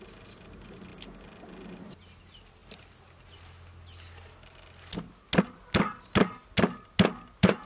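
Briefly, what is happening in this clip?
Chickens clucking in the background.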